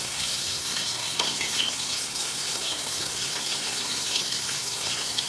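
Breaded chicken strips deep-frying in hot oil in a turkey-fryer pot: a steady sizzle with many small crackles.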